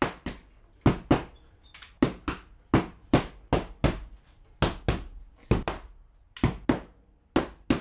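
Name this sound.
baton strikes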